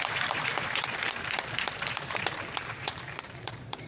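Audience applauding, with one set of hand claps close to the microphone at a steady three or four claps a second. The crowd's applause fades away and the close clapping stops about four seconds in.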